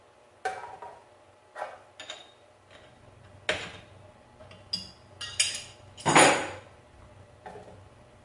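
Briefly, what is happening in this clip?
Hand tools worked at a mill's spindle during a tool change: a string of separate metal clicks, knocks and scrapes as a spanner and the drawbar are worked and the tool holder is freed.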